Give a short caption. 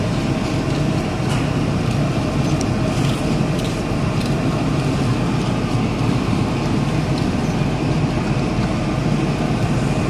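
Steady low engine drone with a constant hum from a moored roll-on/roll-off cargo ship, its machinery running at the quay. Faint voices of people come and go underneath.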